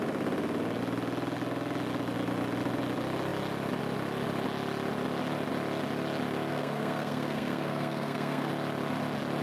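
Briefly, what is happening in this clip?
Engine of a large radio-controlled aerobatic plane running on the ground, held back by hand. It runs rough and uneven for most of the stretch.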